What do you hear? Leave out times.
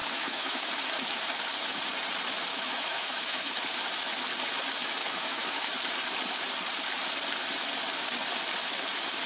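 Small waterfall spilling as thin streams off an overhanging rock ledge, splashing into a shallow puddle and onto the ground below. A steady, even splashing hiss with no change.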